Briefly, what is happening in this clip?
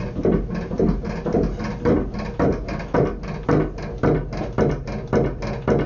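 Out-of-balance ceiling fan with all three blades on one side, driven by a 90-watt motor and swinging in wide circles: a steady hum.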